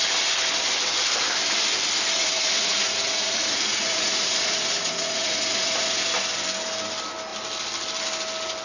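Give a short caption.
Vacuum cleaner running steadily: a motor whine over a broad rush of suction.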